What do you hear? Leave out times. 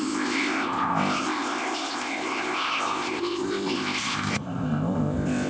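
Drift cars sliding through a corner at full throttle: engines revving, their pitch rising and falling again and again as the throttle is worked, over tyre squeal and skidding.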